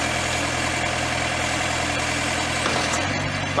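The 48 hp Yanmar diesel engine of a Protech EVO2 tracked post driver running steadily; its note shifts about three seconds in.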